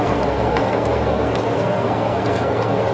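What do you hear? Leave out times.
Pot of mung beans in coconut milk simmering on the stove: a steady bubbling hiss with faint scattered crackles.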